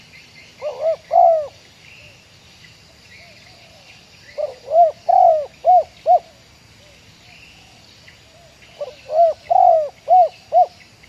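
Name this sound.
dove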